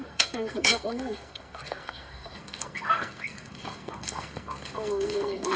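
Spoons and dishes clinking a few times while people eat at a table, against a background of voices.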